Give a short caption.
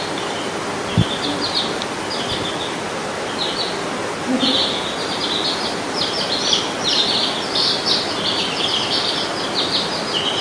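Baby chicks peeping: many short, high chirps in quick runs with brief gaps between them.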